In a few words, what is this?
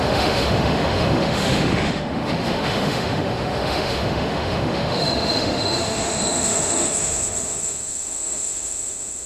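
train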